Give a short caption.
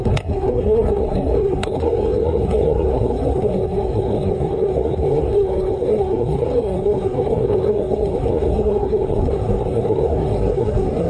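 Steady rushing of wind and tyre noise from a road bike rolling along asphalt, picked up by a handlebar-mounted camera, with a few brief sharp clicks from bumps in the road.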